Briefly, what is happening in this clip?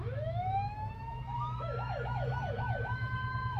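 Several vintage police car sirens sounding together. Wailing sirens wind up, peak and slowly glide down, while fast yelping sirens run in bursts between them, over a steady low rumble.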